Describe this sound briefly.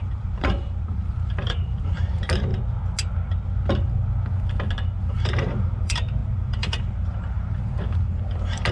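Large 3/4-inch drive click-type torque wrench ratcheting in irregular clicks as it is worked on the pitman arm bolt. The bolt is being pulled toward its torque setting, which the wrench has not yet reached. A steady low hum runs underneath.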